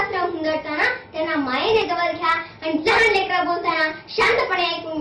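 Only speech: a young girl talking steadily.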